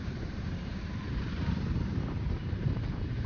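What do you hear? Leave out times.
Motorcycle engine running while riding, a dense steady drone.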